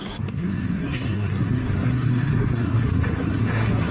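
Background voices over a loud, low rumble that swells from about a second in and holds until near the end.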